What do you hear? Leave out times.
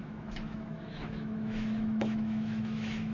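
A steady low electrical hum, with a few short clicks and rustles of handling scattered through it.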